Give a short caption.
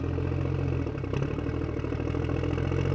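A steady engine drone with a high whine.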